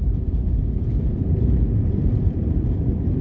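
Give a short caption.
Jet airliner landing, heard from inside the cabin over the wing: a steady, loud rumble of engines and rushing air with a faint hum on final approach.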